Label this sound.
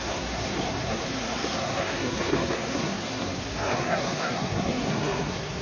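car wash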